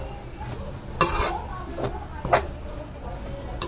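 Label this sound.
spoon and pan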